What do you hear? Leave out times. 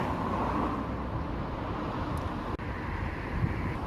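Outdoor road traffic noise: a steady rumble.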